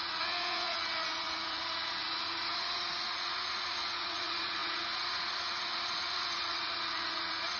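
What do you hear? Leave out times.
Rotary tool with a small cutoff wheel running at a steady high whine, starting up at the outset, as it cuts along the edge of a plastic sensor housing. The pitch dips slightly now and then as the wheel bites into the plastic.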